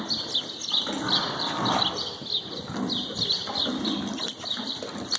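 Small birds chirping over and over in quick succession. Beneath them are the soft, muffled footfalls and shuffling of a horse walking in arena sand.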